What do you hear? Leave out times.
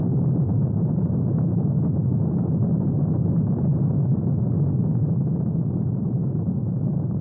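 Rocket engines at liftoff: a steady, unbroken low rumble.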